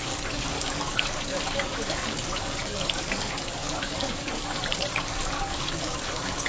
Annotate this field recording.
passage of ecluse, water drop, Captation ZOOMH6